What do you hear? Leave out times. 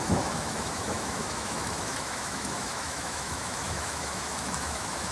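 Heavy rain falling steadily.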